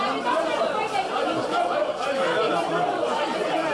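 Crowd chatter: many voices talking over one another at once, none of the words clear, steady and loud throughout.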